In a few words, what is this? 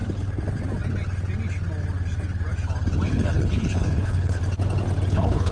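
UTV engine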